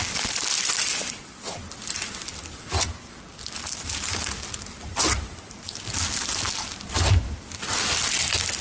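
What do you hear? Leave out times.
Hands squeezing, stretching and pressing a fluffy blue slime, giving crackling sounds in irregular bursts with a few sharp pops.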